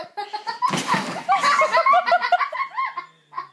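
People laughing in a quick run of short ha-ha bursts, with a loud, noisy burst lasting about a second just before the laughter peaks.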